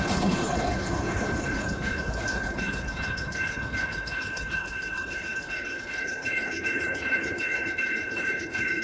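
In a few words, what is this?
train horn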